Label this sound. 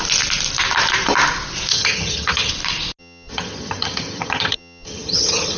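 frying oil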